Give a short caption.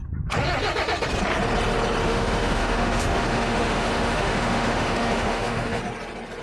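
DAF LF diesel truck engine, heard with the cab tilted, starting up: a few clicks.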